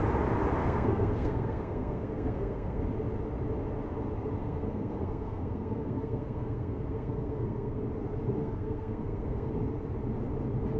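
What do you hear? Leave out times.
JR Hokkaido 733 series electric multiple unit running at speed between stations, heard from inside the passenger car.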